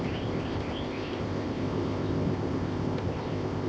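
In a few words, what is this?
outdoor ambience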